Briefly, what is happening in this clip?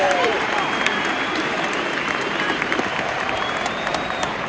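Large football stadium crowd chanting and applauding.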